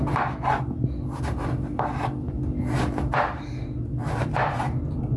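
Kitchen knife slicing through raw bottle gourd on a wooden cutting board, a stroke about every second, some ending in a sharp knock of the blade on the board. A steady low hum runs underneath.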